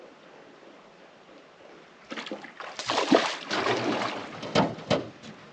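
Water splashing and sloshing right beside a boat's side for about three seconds after a quiet start, with two sharp knocks near the end.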